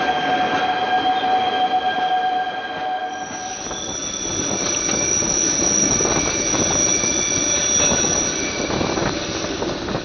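Narrow-gauge electric train running, heard from an open carriage window: a steady whine at first, then, from about three and a half seconds in, high-pitched wheel squeal over rattling wheels as the train takes a curve.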